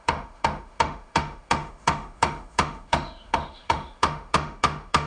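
A hammer striking the handle of a narrow wood chisel held upright in a softwood board, chopping out the waste of a dovetail joint. The strikes are sharp and evenly spaced, about three a second, each with a short ring.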